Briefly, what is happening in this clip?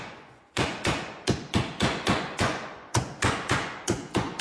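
Hammer pounding steel T-nuts into the holes of cedar chair-leg boards.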